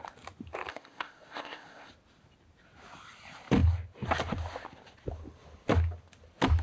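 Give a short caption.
Axe chopping and splitting a dead log.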